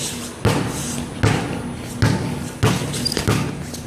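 A basketball being dribbled on a concrete court: seven sharp bounces, one about every three-quarters of a second.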